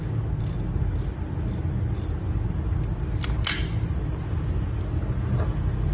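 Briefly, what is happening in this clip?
Shimano Exsence BB size 3000 spinning reel being worked by hand: a run of small, faint mechanical clicks as the handle and bail are moved.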